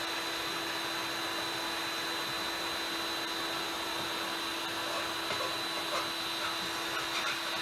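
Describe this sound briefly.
Electric heat gun blowing steadily, softening old paint on a steel tube frame so it can be stripped.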